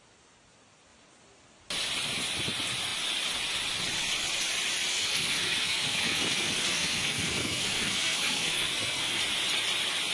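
Heavy torrential rain pouring down in a loud, steady hiss. It starts abruptly about two seconds in, after a short, quieter stretch of faint low noise.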